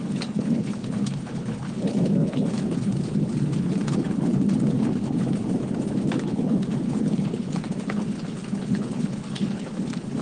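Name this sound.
thunderstorm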